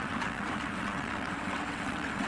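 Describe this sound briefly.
Model railway train running.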